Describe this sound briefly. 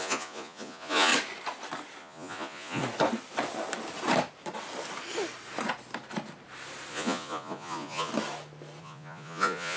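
Cardboard laptop box being opened by hand: flaps pulled and lid lifted, with cardboard rubbing and scraping and scattered light clicks and knocks.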